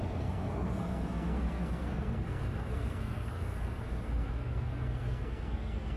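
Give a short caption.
Vaporetto water bus engine running steadily underway, a continuous low rumble, with water rushing and splashing past the hull.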